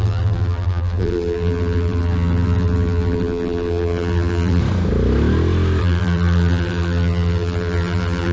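Yamaha Grizzly 700 ATV's single-cylinder engine running while wading through a shallow river, picking up revs about a second in, then dropping and revving back up around four and a half seconds in before holding steady.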